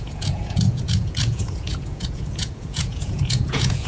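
Small pointed carving knife cutting into a crisp green-skinned, pink-fleshed radish, making a run of faint, quick crisp clicks at an uneven pace as the blade slices petals.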